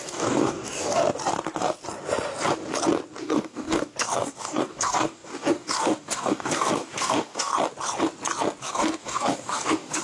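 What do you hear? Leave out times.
Biting and crunching into a frosty lump of crushed ice, heard close up.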